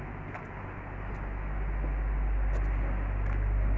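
Diesel engine of a Hidromek tracked excavator running with a steady low hum, growing louder from about a second in.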